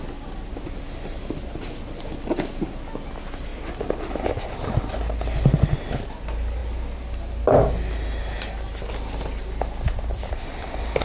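Cardboard packaging box being handled and opened: soft rubbing and scraping of card, a few light taps, and one sharp knock a little before the eight-second mark.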